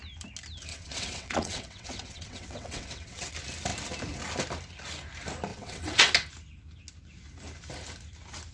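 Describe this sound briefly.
Pop-up soccer goal's net fabric and pole sleeve rustling and flapping as a frame pole is worked into it by hand, with scattered light clicks and knocks of the pole and fittings.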